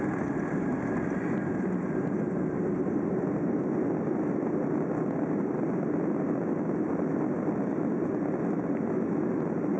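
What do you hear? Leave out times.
Steady cabin noise inside a Boeing 757 rolling out on the runway after touchdown. It is an even rumble of engines, airflow and wheels.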